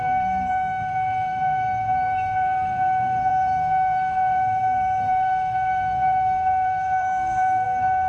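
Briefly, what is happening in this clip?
Railway level-crossing warning bell sounding continuously: a steady high ringing tone struck in an even, repeating rhythm, warning that a train is approaching while the barrier is down.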